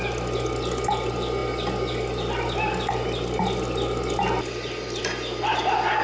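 Electric meat grinder running with a steady hum as pork is pushed through it, with irregular sharp clicks and high chirping over the hum.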